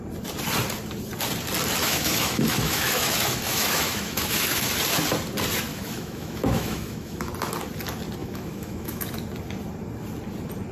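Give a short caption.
Tissue paper and packaging crinkling and rustling in handling while a gift box is unpacked and a fabric travel bag is handled.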